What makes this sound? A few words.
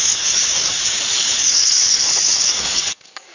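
gas torch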